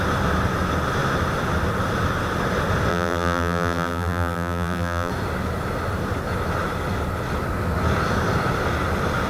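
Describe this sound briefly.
Steady rush of air over a small camera carried aloft in flight, with a faint high whine that cuts out and comes back a few times.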